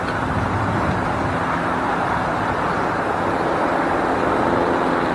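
Steady outdoor ambient noise with a faint low hum, at an even level and with no distinct ball strikes.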